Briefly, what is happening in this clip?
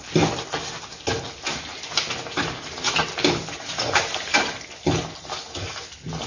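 Thick moong dal halwa mixture of milk, ghee and sugar bubbling and spluttering in the pan, with many irregular soft pops and plops, along with a wooden spatula stirring through it.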